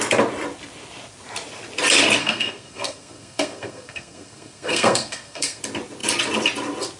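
African grey parrot pecking and biting at a toy whale in a wooden drawer: irregular light taps, clicks and knocks as his beak and the toy strike the drawer, with some scraping between them.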